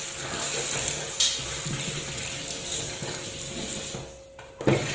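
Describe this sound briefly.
Kitchen tap running into a plastic basin while frozen chicken drumsticks are rinsed by hand to wash the ice off them.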